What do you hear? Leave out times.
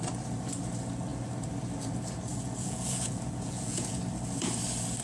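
Hand-cranked apple peeler-corer turning a green apple through its blades: a steady, loud scraping hiss as the peel is cut away and the apple is cored and sliced.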